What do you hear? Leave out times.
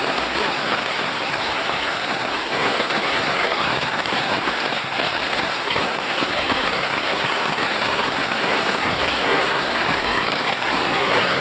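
Dense, steady crackling of snapping shrimp heard underwater on a coral reef, a continuous mass of tiny clicks.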